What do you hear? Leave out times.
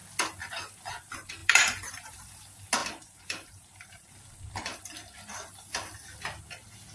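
Steel ladle stirring a thick masala paste in an aluminium pot, scraping and clinking against the pot's sides and bottom in irregular strokes.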